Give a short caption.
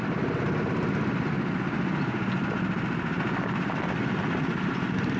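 Small go-kart engines running steadily on the track, a dense continuous engine drone.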